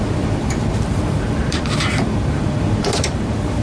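Adjustable steel wrench on a generic AR-15 muzzle compensator, giving a few faint metallic clicks and taps as it is worked to break the threaded compensator loose from the barrel, the sharpest click about three seconds in.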